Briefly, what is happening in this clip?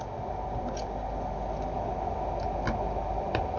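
A fine metal tool tip scraping and tapping at a corroded connector pin on a circuit board, cleaning the corrosion off so the bare copper shows. It gives a handful of faint, irregular ticks.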